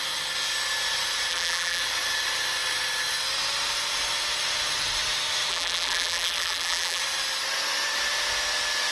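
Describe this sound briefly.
Angle grinder cutting through steel square tubing with a thin cut-off wheel: a loud, steady grinding whine whose pitch sags and recovers several times as the wheel bites.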